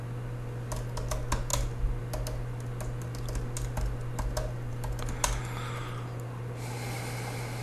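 Typing on a laptop keyboard: a quick, irregular run of key clicks for several seconds, then a softer hiss near the end, over a steady low hum.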